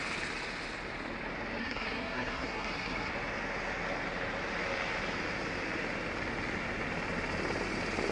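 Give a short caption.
Army Black Hawk helicopter flying low overhead, its rotor and turbine engines loud and steady.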